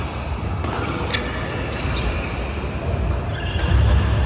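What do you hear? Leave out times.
Badminton play on indoor court mats: sharp racket strikes on the shuttlecock, dull thuds of players' feet landing and lunging, and short high shoe squeaks, with more play from neighbouring courts mixed in.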